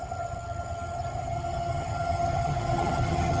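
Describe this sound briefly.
Container freight train approaching and running through at speed.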